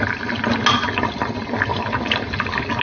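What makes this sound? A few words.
pressure cooker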